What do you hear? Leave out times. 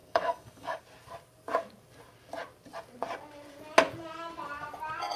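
Scattered light clinks and knocks of dishes and utensils in a home kitchen, irregularly spaced, some ringing briefly.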